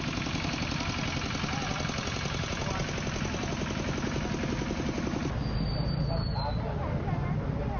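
Single-cylinder diesel engine of a two-wheel 'scissor' tractor running with a fast, even chugging knock as it tows a loaded passenger trailer. About five and a half seconds in, this gives way abruptly to a lower, smoother vehicle rumble with voices.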